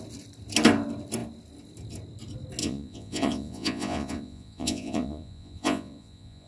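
Irregular small metallic clicks and taps as parts of a stainless steel wood camp stove are handled and fitted together by gloved hands, with one louder clank about half a second in.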